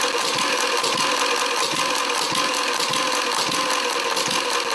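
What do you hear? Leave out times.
A quarter-scale model Red Wing hit-and-miss gasoline engine running.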